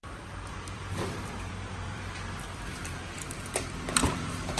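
A steady low hum, with a few sharp clicks near the end, the loudest about four seconds in: a car door's latch and handle being worked as the door is opened.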